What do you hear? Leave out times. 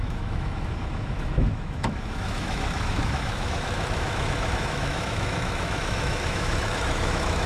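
Seat Arona's 1.5 TSI turbocharged four-cylinder petrol engine running steadily, heard from inside the cabin together with road noise while driving.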